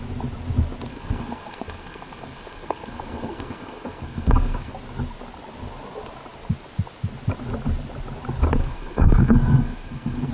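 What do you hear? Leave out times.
Underwater sound picked up by a spearfisher's diving camera.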